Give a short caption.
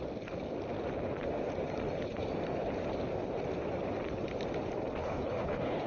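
Mountain bike rolling downhill on a rough forest road: wind buffeting the bike-mounted microphone over tyre rumble on gravel, with scattered clicks and rattles from stones and the bike. It grows gradually louder as speed builds.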